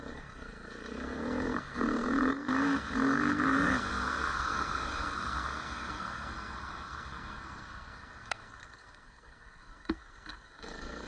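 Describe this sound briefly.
KTM 350 EXC enduro motorcycle's single-cylinder four-stroke engine revving up in repeated bursts and dropping back between them, as the rider opens and closes the throttle on a rough trail. Several sharp knocks and clatters come from the bike over the bumps.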